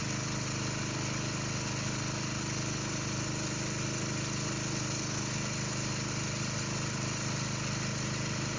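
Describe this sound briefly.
Pressure washer running steadily while its wand sprays water, rinsing soap foam off a car.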